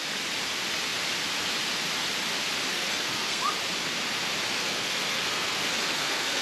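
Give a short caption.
Steady rushing of flowing water from a forest stream, growing gradually louder.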